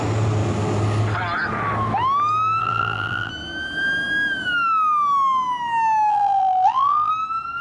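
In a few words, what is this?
siren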